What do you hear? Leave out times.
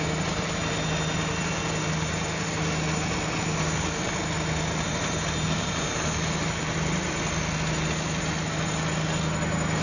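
Vertical band saw running steadily, its blade cutting through a stack of plastic cooling-tower fill sheets: a constant low motor hum with a thin high whine over machine noise.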